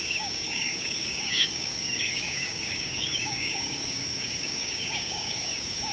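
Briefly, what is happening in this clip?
Wild birds chirping and calling densely, with a quick repeated lower note throughout and a steady high-pitched whine over it.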